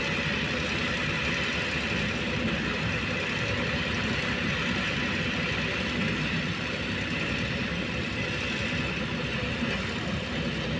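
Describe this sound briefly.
Diesel engines of heavy construction machinery, a hydraulic excavator among them, running steadily, with a low engine note that swells now and then.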